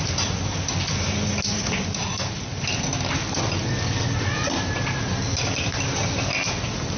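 Scattered light clicks and clinks of metal tongs and chopsticks against plates and bowls beside a charcoal grill, irregular, with the sharpest click near the end.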